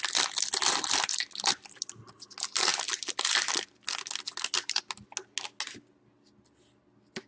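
Foil-lined hockey card pack being torn open and crinkled by hand: a dense run of crackling and tearing that stops about five and a half seconds in, leaving only a click and faint rustles.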